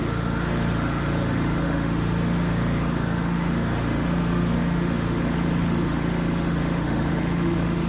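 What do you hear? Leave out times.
Commercial walk-behind lawn mower's petrol engine running steadily at working speed while it cuts grass, a constant hum with no breaks or changes in speed.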